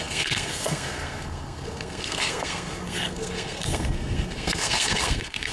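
Scattered clicks and knocks of fishing gear being handled aboard a kayak, over a low steady hum.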